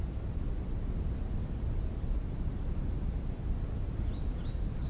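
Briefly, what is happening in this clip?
Insect chorus: a steady high trill with quick repeated chirps above it, over a low background rumble.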